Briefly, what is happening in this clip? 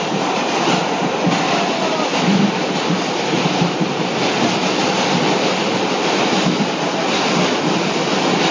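New York City 1 train subway car running along the track, heard from inside the car: a steady loud rumble and rattle of wheels on rail, with scattered clicks.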